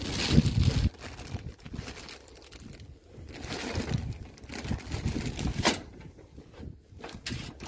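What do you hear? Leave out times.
A clear plastic zip-top bag crinkling as it is handled and turned over.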